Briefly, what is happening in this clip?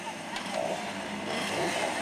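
Several small two-stroke minibike engines revving together, their pitches rising and falling against one another.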